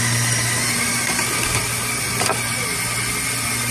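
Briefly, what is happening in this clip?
Lego Technic tank's twelve Powered Up L motors and gear trains whining steadily as the tracks drive it.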